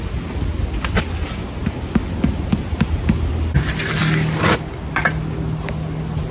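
Scattered light taps and clicks of stone and hand tools being worked, with a short scraping sound about halfway through, over a faint low hum.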